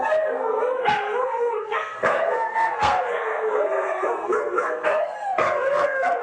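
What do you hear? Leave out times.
Three white huskies howling together in a chorus: several long howls overlap and glide up and down in pitch, broken all along by many short, sharp cries.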